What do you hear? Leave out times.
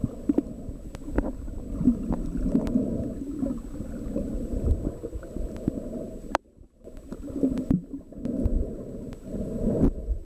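Muffled underwater rumble and gurgling of moving water heard through a camera's waterproof housing, with a faint steady high whine above it. The rumble dips away briefly a few times.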